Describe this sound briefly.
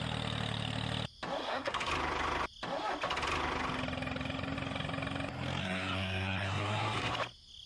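Tractor engine running in several separate stretches, each starting and stopping abruptly, with quieter gaps between them.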